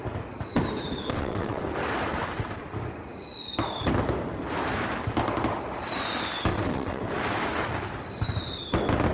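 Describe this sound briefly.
Fireworks going off: many sharp bangs and pops close together amid continuous crackling.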